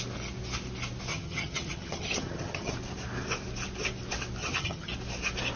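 Laser-cut plywood parts handled and turned by fingers: light, irregular clicks and scratchy rubbing of wood on wood as a freshly greased hub is worked around in its disc.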